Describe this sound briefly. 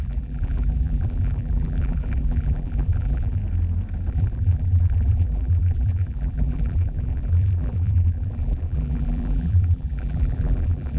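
Snowmobile running steadily at trail speed, heard from on board: a loud, low, unbroken engine-and-track drone.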